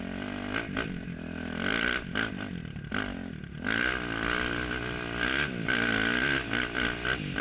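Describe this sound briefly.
Dirt bike engine working uphill on a trail, its revs rising and falling constantly, with the throttle briefly shut off several times.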